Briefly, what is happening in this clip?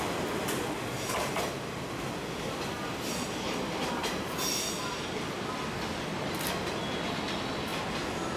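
Green JR West 103 series electric train running close past the platform, its wheels rumbling over the rail joints and its traction motors whining upward in pitch as it gathers speed.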